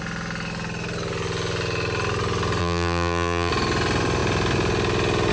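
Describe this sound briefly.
Small single-cylinder diesel engine running a belt-driven generator under about 650 watts of charging load, with a fast, rhythmic knocking beat.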